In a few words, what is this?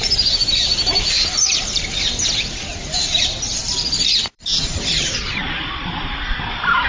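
birds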